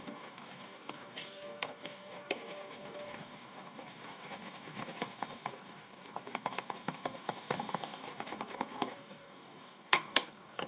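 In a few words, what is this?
toothbrush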